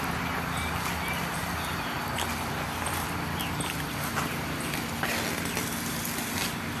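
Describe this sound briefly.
Footsteps walking on a hard outdoor path.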